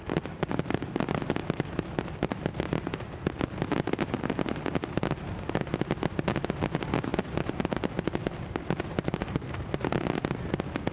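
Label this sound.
fireworks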